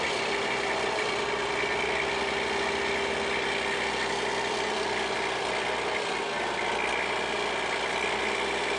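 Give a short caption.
Crane truck's engine running steadily at idle while it holds the load.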